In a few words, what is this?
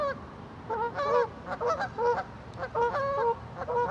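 goose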